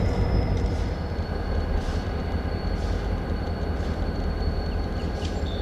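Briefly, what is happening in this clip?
Diesel freight locomotive running as it creeps forward at low speed.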